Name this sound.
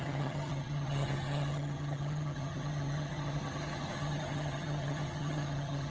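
diesel engine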